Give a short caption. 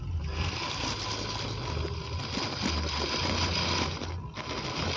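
1/10-scale RC rock crawler's electric motor and gear drivetrain whirring as it crawls slowly up a rocky slope, over a low uneven rumble.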